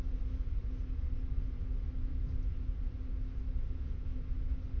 Soundscapes > Other
250710 11h11 TLS Carcasonne
Subject : Traveling from TLS to Carcassonne. Didn't record the entire travel as I was interviewed mid way (why do people fraud? Why should people pay the train?) Date YMD : 2025 July 10. Location : In train Occitanie France. Soundman OKM 1 Weather : Processing : Trimmed in Audacity.